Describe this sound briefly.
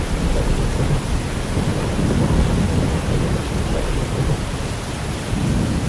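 Steady rain hissing under long rolling thunder.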